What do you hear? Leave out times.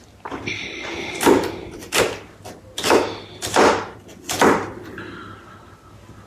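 Kitchen knife cutting a bell pepper on a cutting board.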